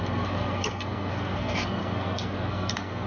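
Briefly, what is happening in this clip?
Steady motor-fan hum with a hiss of ribs sizzling in the air fryer basket, and a few sharp clicks of tongs against the basket.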